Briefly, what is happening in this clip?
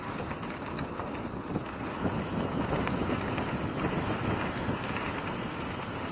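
Mountain bike rolling down a gravel flow trail: a steady rush of tyre and wind noise on the action-camera microphone.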